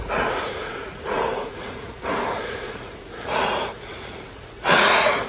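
A person gasping for breath, about five heavy, ragged breaths a second or so apart, the last a half, about four and a half seconds in, the loudest.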